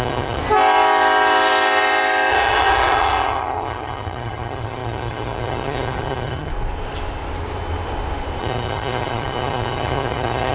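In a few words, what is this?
freight train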